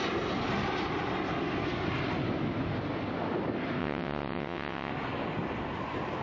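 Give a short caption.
Airliner taking off at takeoff power: a steady, loud engine rush with a high whine that slowly falls in pitch as it goes past.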